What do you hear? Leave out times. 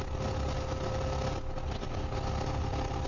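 Interior of a LiAZ 5292.60 city bus under way: its rear-mounted diesel engine and drivetrain running with a steady low rumble and a whine.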